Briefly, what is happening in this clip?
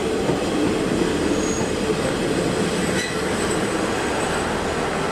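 JR KiHa 40 series diesel railcar running close past along a station platform, with steady wheel-on-rail and diesel engine noise and a faint steady hum.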